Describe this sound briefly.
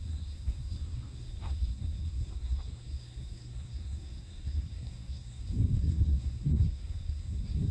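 Wind buffeting the microphone in an uneven low rumble.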